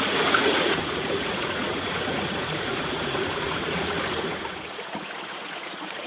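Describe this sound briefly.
Small rocky brook running and trickling over stones.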